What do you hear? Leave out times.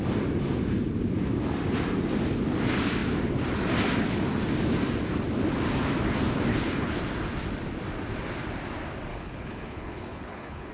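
Jet airliner passing close by on its landing approach.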